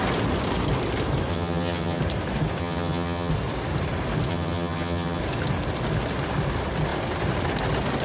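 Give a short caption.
Heavy hailstorm: a dense, steady downpour of hail and rain.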